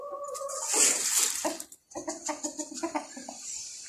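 Chickens clucking in a coop, a quick run of short clucks in the second half, with a burst of rustling noise about a second in.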